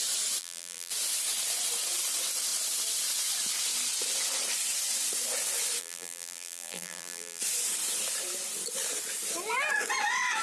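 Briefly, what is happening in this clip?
Water poured into hot oil and masala in an iron kadai, sizzling and hissing loudly as it hits the pan and starts to boil, the curry stirred with a spatula.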